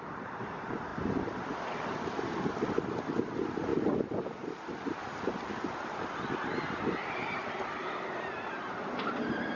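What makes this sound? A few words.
outdoor ambience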